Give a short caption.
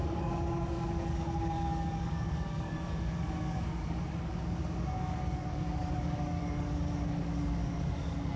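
Interior of a Siemens Avanto electric tram-train running along the track: a steady low rumble of wheels on rail with the electric traction drive's whine on top.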